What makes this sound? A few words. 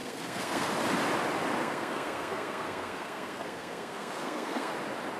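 ocean waves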